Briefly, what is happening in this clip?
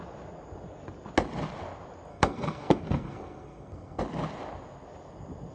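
Aerial fireworks shells bursting one after another.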